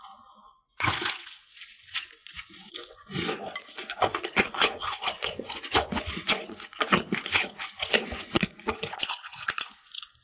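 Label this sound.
chewing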